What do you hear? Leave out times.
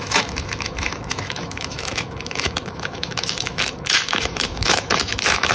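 Pokémon card booster pack wrapper being torn open and crinkled.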